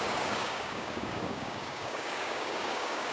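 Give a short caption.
Lake Michigan waves breaking and washing up a sandy beach.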